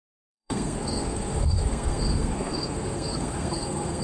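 Insects calling: a steady high buzz with a second, pulsed chirp repeating about twice a second. The sound cuts in suddenly about half a second in, and a brief low rumble near one and a half seconds in is the loudest moment.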